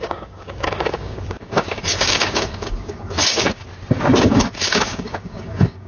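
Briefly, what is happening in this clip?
Scattered knocks, clicks and short scrapes as engineered hickory flooring boards and a metal bevel square are handled and set down on an OSB subfloor.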